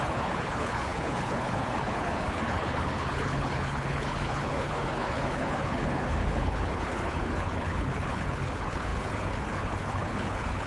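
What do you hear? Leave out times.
SUV engine running as it drives through flooded road water, over a steady hiss of spray and rain.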